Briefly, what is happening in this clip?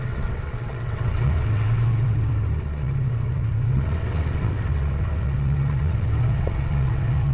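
Toyota Hilux 4x4 driving off-road.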